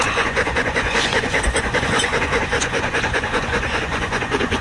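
Belgian Malinois panting rapidly in a steady, rhythmic run of short breaths, winded after running and fetching.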